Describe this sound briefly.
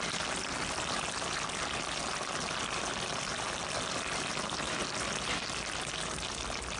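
Fish head curry simmering in a kadai.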